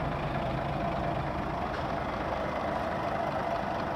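Scania L94UB city bus's 9-litre five-cylinder diesel engine idling steadily, heard from close behind the bus.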